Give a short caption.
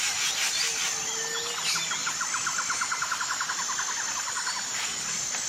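Outdoor nature ambience: birds calling and trilling over a steady, high, pulsing insect chirr.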